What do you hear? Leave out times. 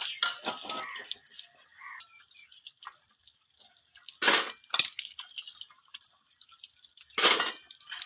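Tap water running and splashing while stainless steel dishes are rinsed under it, with a few sharp clanks of steel pots and plates being handled.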